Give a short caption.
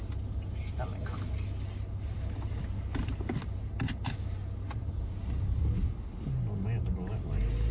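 A car's engine running, a steady low rumble heard from inside the cabin as the car slowly backs up.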